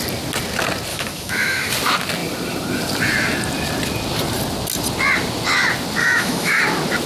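Crow cawing repeatedly, with a run of about five short caws in the second half. A few sharp clicks and taps come through as well; the loudest is a single click just before that run.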